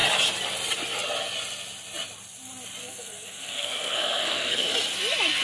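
Water jet from a Proffix 12 V DC portable pressure washer spraying mud off a car's lower body and wheel arch: a steady hiss that eases off around the middle and builds back up.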